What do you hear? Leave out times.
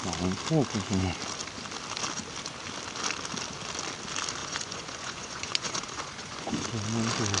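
Low, uneven rustling and crinkling of a jacket's fabric rubbing against the microphone, swelling a couple of times, with a few short spoken words between.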